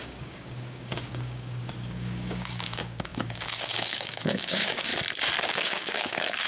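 Foil trading-card pack wrapper crinkling loudly in the hands as the pack is opened, starting about two and a half seconds in after a few faint handling clicks.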